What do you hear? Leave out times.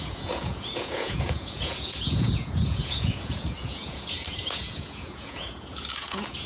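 Crisp grilled rice paper (bánh tráng nướng) being bitten and chewed.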